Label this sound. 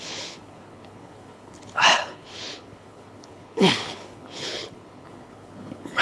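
breathing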